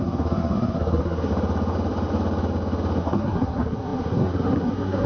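Motorcycle engine running steadily at road speed, a low, evenly pulsing hum, with a few irregular knocks near the end.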